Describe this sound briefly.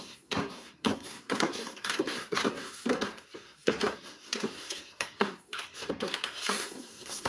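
Scissors cutting through layered sheet material.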